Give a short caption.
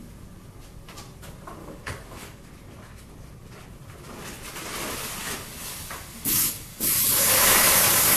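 Sprayer spraying the ceiling.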